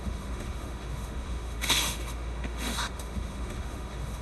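Suzuki Jimny crawling over rough dirt in four-wheel-drive low range, heard from inside the cabin: a steady low engine and drivetrain rumble, with two short hissing noises about two and three seconds in.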